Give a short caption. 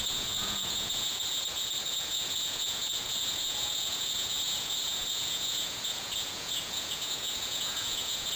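Evening chorus of insects such as crickets: a steady, high-pitched pulsing trill.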